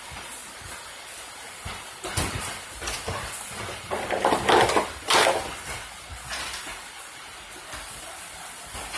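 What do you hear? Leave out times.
Steady rain hiss.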